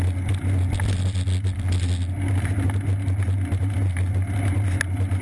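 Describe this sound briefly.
Loud, steady low rumble of road vibration and wind picked up through a bicycle seat-post-mounted GoPro Hero 2 in its housing while the bike rides along a damp road.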